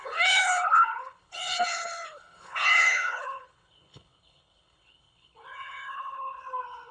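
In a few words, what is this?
cat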